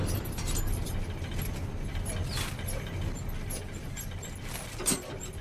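Mechanical rumble with rapid metallic clicking and rattling, like machinery running inside a metal duct; a sharper knock about four and a half seconds in.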